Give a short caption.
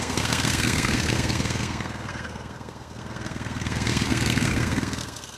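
Radio-controlled scale off-road truck driving.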